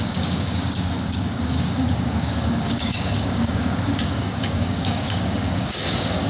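Light metallic clicks and clinks of brake parts being handled at a front brake caliper carrier fitted with pad clips, a scattered string of short, sharp ticks with the loudest a little after five and a half seconds in. A steady low hum runs underneath.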